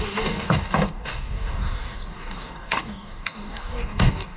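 Handling noise from a small metal UCO candle lantern being drawn out of its drawstring fleece bag: soft rustling with four sharp knocks, the loudest near the end.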